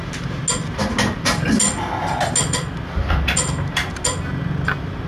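A quick, irregular run of light clicks and taps over a low steady hum. The clicks stop near the end.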